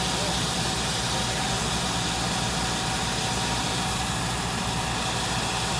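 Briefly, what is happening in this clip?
Engine of an aerial boom-lift truck idling steadily.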